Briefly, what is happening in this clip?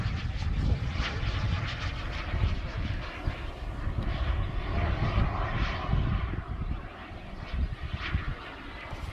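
Gas turbine of a King Cat radio-controlled jet in flight: a loud jet rush and whine that swells and fades, its pitch rising and falling as the plane makes passes.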